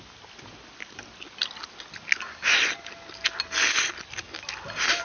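Close-up mouth sounds of a person eating braised pork trotter with rice: chewing and biting with small wet clicks and smacks, and three louder slurps about a second apart in the second half.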